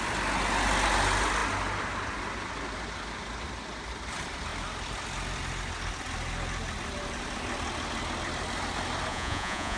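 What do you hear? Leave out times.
Road traffic: motor vehicles passing close by, engine rumble and tyre noise rising as each goes past.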